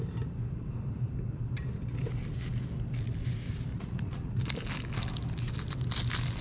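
Clear plastic packaging crinkling and rustling as a knife is pulled out of its plastic sleeve, growing louder and denser over the last three seconds. A steady low hum runs underneath.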